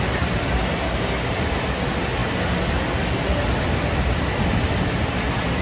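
Steady rushing water of a FlowRider surf simulator, its fast sheet of water streaming up the padded ramp.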